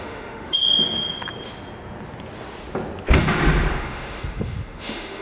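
A door swinging shut with a heavy thump about three seconds in, preceded about half a second in by a short, high, steady tone that fades out.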